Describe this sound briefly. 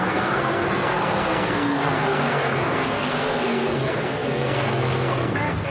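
A pack of dirt-track modified race cars at racing speed. Their V8 engines rev up and down in overlapping waves as the cars pass through the turns and down the straights.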